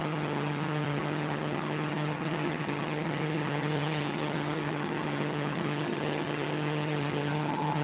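Steady hum and rushing noise of a Buenos Aires Subte train standing at an underground platform with its doors open: a low hum with overtones over an even rush of noise. A higher steady tone comes in near the end.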